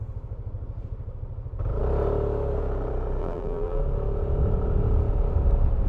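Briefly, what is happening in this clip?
Motor scooter engine idling.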